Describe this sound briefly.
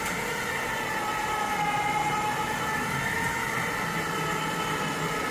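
Carpet-cleaning extraction equipment running as a stainless-steel powered extraction tool is pushed over carpet. It gives a steady high whine that wavers slightly in pitch.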